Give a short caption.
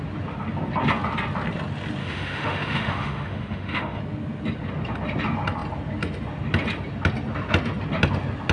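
Kobelco crawler excavator's diesel engine running with a steady low drone as its bucket digs and scrapes through river stones, with frequent sharp knocks and clatters of rock.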